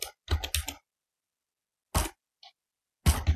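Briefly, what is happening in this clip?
Typing a password on a computer keyboard: quick runs of keystrokes with short pauses between them.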